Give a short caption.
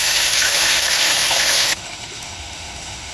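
Pinto beans frying in hot lard in a skillet, a loud steady sizzle while a wooden spoon stirs them.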